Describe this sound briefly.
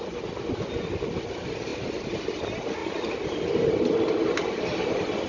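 Passenger train running at speed, heard from an open coach doorway.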